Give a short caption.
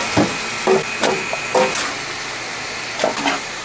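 Kitchen clatter: about a dozen sharp knocks and clinks of utensils against pots and dishes, scattered irregularly, some ringing briefly, over a low steady hiss.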